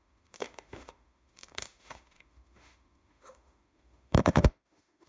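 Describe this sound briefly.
Plain white slime with little smiley charms being squished, poked and pulled close to the microphone for ASMR: irregular sticky pops and crackles.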